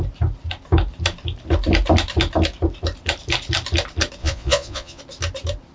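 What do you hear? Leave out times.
Wire whisk beating a thick cream cheese and white chocolate batter in a glass bowl: quick, even clicks of the whisk against the glass.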